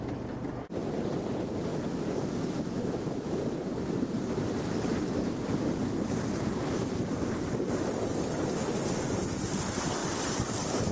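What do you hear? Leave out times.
Wind buffeting the microphone over the steady wash of water around a small boat.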